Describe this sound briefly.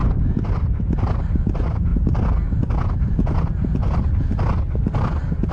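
A Thoroughbred galloping on turf.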